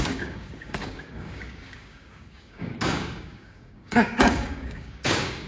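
Boxing gloves striking a leather double-end bag, about six sharp smacks at an uneven pace, the loudest a quick pair about four seconds in, with short forceful exhaled breaths among the punches.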